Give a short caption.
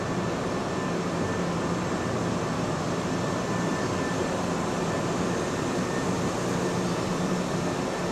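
Steady hum and hiss of an electric train's air-conditioning and auxiliary equipment running, with no change in level.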